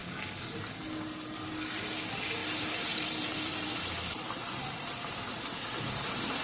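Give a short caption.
Flour-dredged fish fillets frying in hot oil in a skillet: a steady, loud sizzle that starts as the first fillet goes into the oil.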